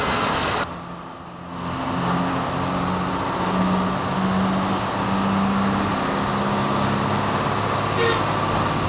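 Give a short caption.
Engine and road noise of a bus heard from inside its cabin while it drives, a steady drone.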